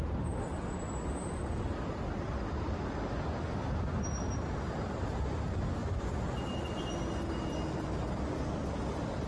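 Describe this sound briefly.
Freight train of tank cars and boxcars rolling slowly and coming to a halt.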